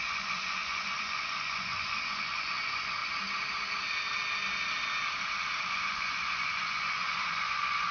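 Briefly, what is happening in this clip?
Model trains running along the layout: the small electric motors of the locomotives whir steadily as the wheels roll over the track.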